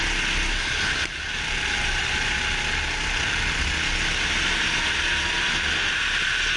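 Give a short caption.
Go-kart engine running at speed on track, its pitch rising and falling as the kart goes through corners and straights, with steady rushing noise over it.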